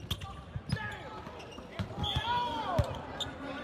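Basketball practice on a hardwood court: a ball thuds on the floor several times. A burst of high sneaker squeaks comes a little after two seconds in, with voices in the gym behind.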